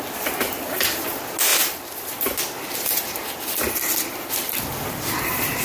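Handling noise from gloved hands working a jet-ski throttle cable: scattered light clicks and rustles, with one sharper click about one and a half seconds in.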